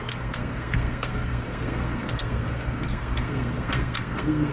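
Light, irregular clicks and taps of small metal parts of a Shimano Stella spinning reel being handled and fitted during reassembly, over a steady low hum.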